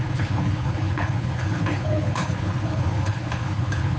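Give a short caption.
Scattered light clicks and taps at irregular intervals, about eight in all, over a steady low hum.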